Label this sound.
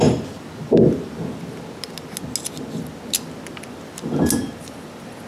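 bobbin case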